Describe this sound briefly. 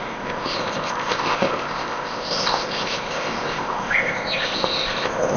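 River water lapping and splashing close by, with a handful of short, sharp splashes and knocks scattered through.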